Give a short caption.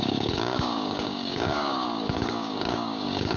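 STIHL two-stroke chainsaw cutting through a large log, its engine pitch rising and falling again and again as it bogs and picks up in the cut.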